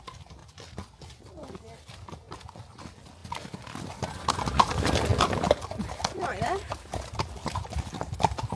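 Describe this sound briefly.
Horses' hooves clip-clopping at a walk on a dirt track, a steady run of strikes.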